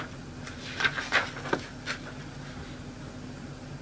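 About five short knocks or clicks in the first two seconds or so, over a steady low hum; after that only the hum continues.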